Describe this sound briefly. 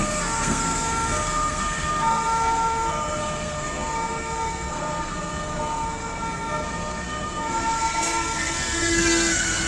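Two fire engines' two-tone sirens alternating high and low over street traffic, with more than one siren sounding at once.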